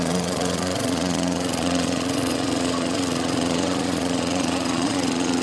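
Self-propelled walk-behind lawn mower's small engine running steadily, then shutting off near the end, its pitch falling as it winds down.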